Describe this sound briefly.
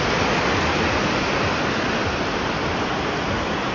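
Sea surf washing onto a beach.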